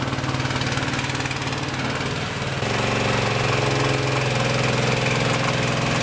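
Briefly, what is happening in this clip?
A homemade mini skid steer loader's 15 hp gasoline engine running steadily under way.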